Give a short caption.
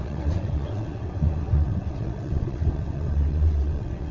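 Blackpool tram running along its rails: a steady low rumble.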